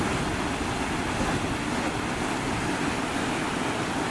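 Steady rushing of a mountain stream cascading down a rocky waterfall.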